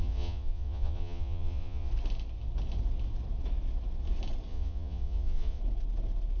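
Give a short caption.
Volvo B9TL double-decker bus under way: the steady low rumble of its six-cylinder diesel and drivetrain, its note shifting a few times, with scattered knocks and rattles.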